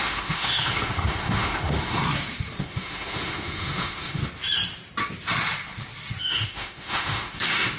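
Broom scraping and knocking on a wooden floor as a raccoon grapples with it, with a few short high squeaks around the middle and a sharp knock about seven and a half seconds in.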